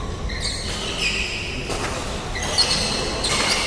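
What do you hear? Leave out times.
Badminton court sounds: sneakers squeak briefly and repeatedly on the court floor, and rackets strike a shuttlecock.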